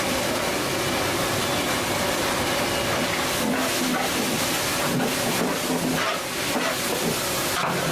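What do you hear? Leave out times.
Cauliflower florets in batter deep-frying in hot oil in a large iron kadai: a steady sizzle and bubbling.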